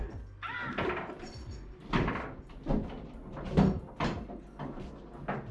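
A string of irregular knocks and thuds, roughly one or two a second, with no steady sound beneath them.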